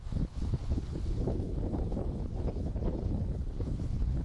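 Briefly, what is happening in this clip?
Wind buffeting the camera's microphone.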